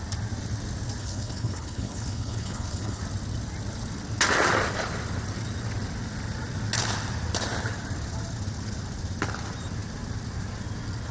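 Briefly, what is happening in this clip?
Low steady rumble of a group of motorcycles running, broken by a handful of sharp bangs.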